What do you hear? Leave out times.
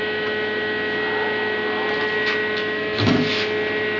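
Steady electrical mains hum, the AC transformer of a homemade spot welder energised, with a few sharp metallic clicks as metal strips and pliers are handled.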